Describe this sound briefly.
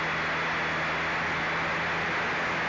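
Radio-controlled model airplane's motor and propeller running with a steady hum and a thin high whine, under heavy wind rush over the wing-mounted camera's microphone.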